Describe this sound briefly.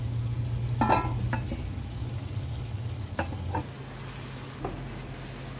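Cooking sounds from an aluminium pot of chicken being smoked with hot coal (dhungar method): a low steady hum under faint sizzling.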